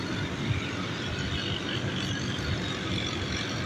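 Steady hum of city traffic, with no separate events standing out.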